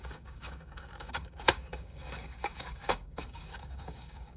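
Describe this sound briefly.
Hands handling and pressing glued cardstock pieces, paper rubbing and scraping against paper, with a few short sharp taps.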